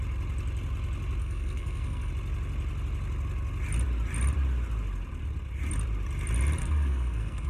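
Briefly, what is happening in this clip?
1969 VW Beetle's air-cooled flat-four engine running at idle.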